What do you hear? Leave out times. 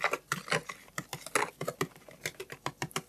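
Wire balloon whisk beating thin-pancake batter in a plastic bowl: fast, steady clicking and scraping of the wires against the bowl.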